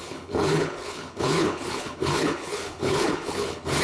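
Freshly sharpened hand saw cutting into a wooden board in steady, even strokes, a little over one a second, as the cut is started for a test of whether the saw drifts.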